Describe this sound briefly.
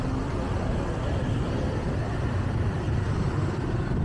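City street traffic.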